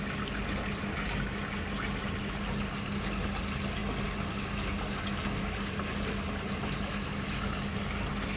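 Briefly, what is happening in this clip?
Water running and trickling steadily, with a low steady hum underneath.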